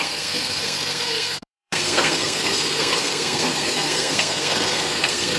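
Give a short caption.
A JMJP-300 chocolate foil-wrapping machine running: a steady, dense mechanical rattle and hiss from its vibratory bowl feeder, feed conveyor and wrapping head.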